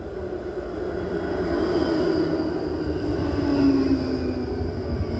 Sound effects > Vehicles
Tram sound in Tampere Hervanta Finland
Tram, Transportation, Vehicle